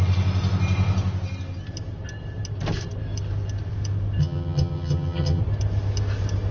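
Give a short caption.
Freight diesel locomotives (an EMD GP40CU and GP40-2W) running with a steady low drone while the lead unit sounds its air horn for a grade crossing.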